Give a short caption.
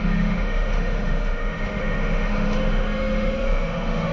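Peugeot 206 RC's 2.0-litre four-cylinder engine running hard under load, heard from inside the stripped Group N competition car's cabin with road and wind noise.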